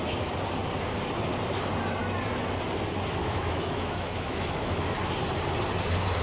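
Big Thunder Mountain Railroad roller coaster train running along its track, heard from a seat aboard: a steady, loud noise of the moving cars and wheels.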